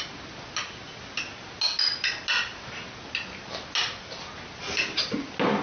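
Spoons and dishes clinking: a string of irregular light clicks and clinks, with a louder knock near the end.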